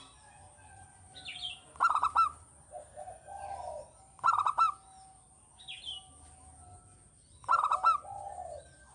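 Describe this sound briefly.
Local Javanese zebra dove (perkutut) cooing over and over.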